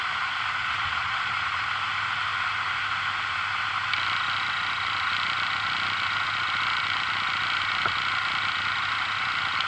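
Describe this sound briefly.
Steady, even hiss of underwater ambience recorded by a submerged camera.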